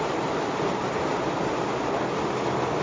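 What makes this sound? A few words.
clam shells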